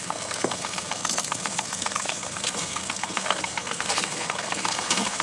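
Water splashing and pouring off a large paddlefish as it is hauled out of the lake over the side of a boat, with a rapid run of small splashes and drips.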